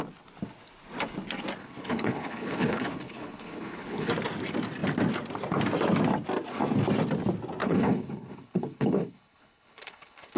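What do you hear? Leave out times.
A bundle of dry sticks and branches being gathered out of a canoe: brushwood rustling, with sticks clattering and knocking against the canoe's hull.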